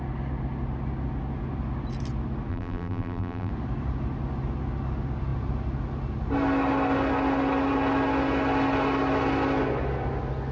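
Air horn of an approaching Union Pacific SD70AH diesel locomotive sounding one long blast of about three seconds, starting about six and a half seconds in, over a steady low rumble from the oncoming train.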